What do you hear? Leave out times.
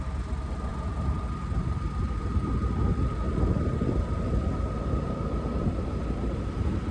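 A Yamaha motorcycle being ridden at about 40 km/h, its engine and road noise mixed with wind rushing over the microphone, steady throughout.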